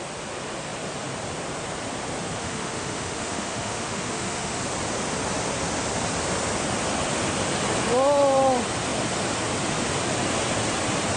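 Steady rush of a cascading waterfall, Pha Suea falls, growing gradually louder as it is approached. About two-thirds through, a person's voice gives one short exclamation that rises and falls in pitch.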